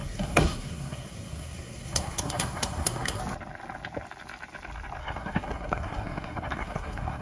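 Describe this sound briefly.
Beef rice-cake soup (tteokguk) boiling hard in a pot on a gas stove, a steady bubbling, with a few sharp clinks and knocks of utensils against the pot.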